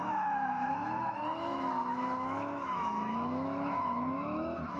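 Two drift cars in tandem, among them a BMW E30, engines revving up and down at high revs while their rear tyres squeal and skid.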